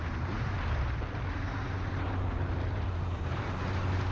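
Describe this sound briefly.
Motorcycle engine running under way, with a steady low drone and a pitch that rises several times as it accelerates out of the bends, over continuous wind rush.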